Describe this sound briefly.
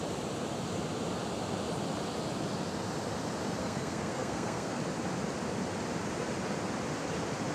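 Niagara Falls: a steady, dense rush of water plunging over the falls.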